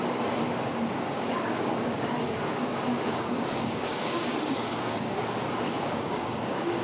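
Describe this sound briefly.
Tokaido Shinkansen N700-series bullet train running past at the platform: a steady, loud noise of wheels on rail and rushing air.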